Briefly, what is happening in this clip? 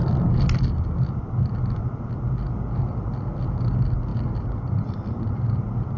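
Steady low rumble of road and engine noise inside a car's cabin as it gathers speed on a highway.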